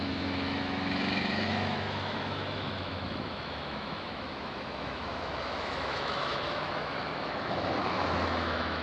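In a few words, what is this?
excavator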